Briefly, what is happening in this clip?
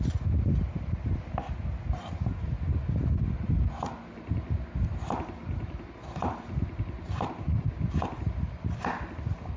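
Knife cutting cooking melon on a wooden chopping board.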